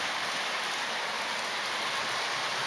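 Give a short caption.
Lionel O-gauge model trains running on three-rail track: a steady rushing rumble of wheels and motors.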